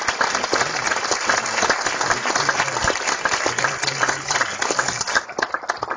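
Audience applauding in a cinema auditorium: dense clapping that thins out abruptly about five and a half seconds in, leaving a few scattered claps.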